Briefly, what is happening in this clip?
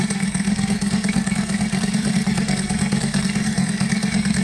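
Saito FA-325 R5 five-cylinder radial model aircraft engine, converted to run on petrol, running steadily under power and turning a wooden propeller.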